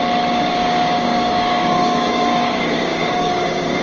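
Camshaft grinder running steadily, its motors and spinning grinding wheel giving an even hum with a steady whine, while the machine is set over to the next main journal of a Viper V10 camshaft.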